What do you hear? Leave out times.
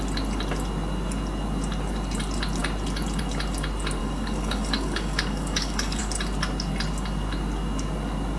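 A cat eating from a stainless steel bowl.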